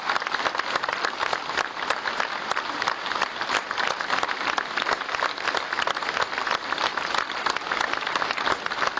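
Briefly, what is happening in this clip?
Audience applauding steadily: many hands clapping at once in a dense, unbroken stream.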